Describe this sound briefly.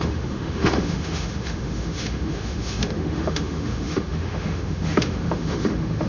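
Cloud slime mixed with instant snow crackling and popping as it is stretched and pressed flat on a tabletop.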